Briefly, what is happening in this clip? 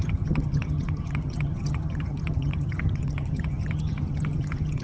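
A cat lapping water from a shallow pool.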